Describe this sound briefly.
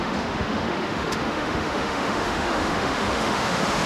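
Small mountain stream rushing over rocks: a steady, unbroken rush of water.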